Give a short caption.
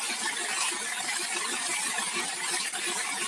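Mahindra Arjun 555 DI tractor's chained rear tyre spinning in place on a wet road under a hose jet: a steady, hissing screech of tyre, chains and spray, with the four-cylinder diesel engine running under it.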